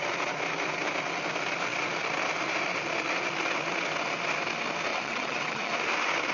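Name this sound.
diesel railcar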